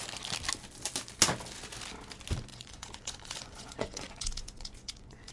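Foil wrapper of an Upper Deck hockey card pack crinkling and crackling in the hands as it is worked at, in irregular sharp crackles, the loudest about a second in. The pack is tough to open.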